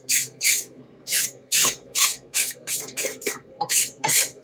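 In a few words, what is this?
spatula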